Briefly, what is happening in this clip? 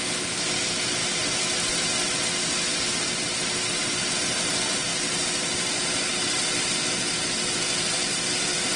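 Clausing 6903 metal lathe running under power with its variable-speed drive while a carbide tool takes a cut on a steel bar: a steady running noise with a held hum.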